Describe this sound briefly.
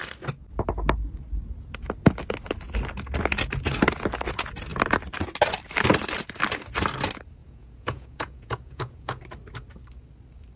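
Hands squeezing, kneading and poking slime, giving a dense run of wet clicks, pops and crackles. The texture changes abruptly several times as one slime clip cuts to the next.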